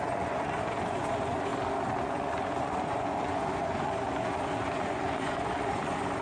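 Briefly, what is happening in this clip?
Helicopter overhead, a steady drone with several held tones, mixed with crowd voices and commotion.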